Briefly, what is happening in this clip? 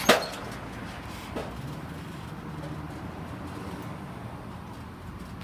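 A loaded boat trailer creaking and clicking as it rolls out behind a pickup truck.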